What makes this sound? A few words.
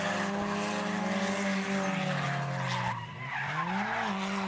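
drift car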